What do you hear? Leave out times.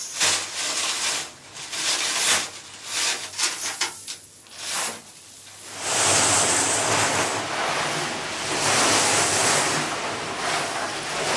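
Bunches of metal chain rattling and scraping in irregular bursts as they are hauled out of a drum of wet slurry.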